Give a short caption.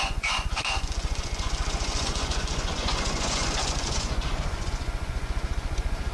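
A ferry's engines running with a steady, fast low pulsing.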